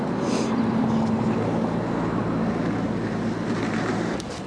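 Steady low rumble of motor-vehicle traffic or an idling engine, with a faint hum in it. It cuts off abruptly near the end with a single sharp click as the camcorder recording stops and restarts.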